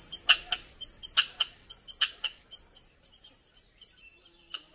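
A squirrel's rhythmic run of sharp, squeaky chirps, a few a second, growing fainter toward the end.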